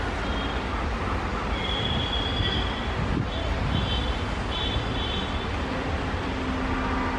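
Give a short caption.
WDG4 diesel locomotive's EMD 16-cylinder two-stroke engine working hard in a high notch as it pulls a passenger train away from a stop, a steady deep rumble.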